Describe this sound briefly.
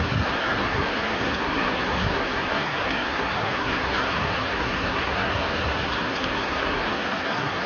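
Muddy floodwater running along a street, a steady rushing hiss.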